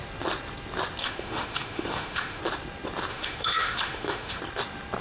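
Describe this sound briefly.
Close-miked biting and chewing of crisp green papaya salad and raw vegetables.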